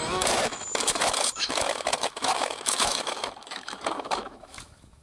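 The FPV wing's electric motor whine drops in pitch, then the wing crashes through dry brush and tree branches: a few seconds of scraping, snapping and crunching that dies away near the end as it comes to rest.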